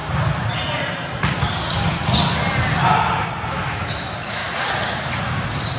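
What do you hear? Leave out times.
Volleyball being played in a large, echoing gym: the ball smacking off hands and forearms in sharp hits, amid players' shouted calls and the voices of many people from surrounding courts.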